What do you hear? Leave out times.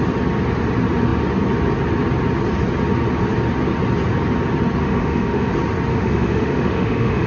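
Steady low roar of a gas range burner heating a pot of poaching water, with a faint steady hum above it.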